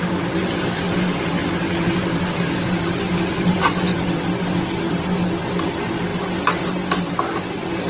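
Steel spatula clicking against an aluminium kadai while thick bhaji is stirred: one click about four seconds in and three in quick succession near the end. A steady low motor hum runs underneath.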